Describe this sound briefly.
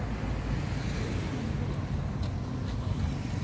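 Steady low rumble of street traffic with motorcycles on the road.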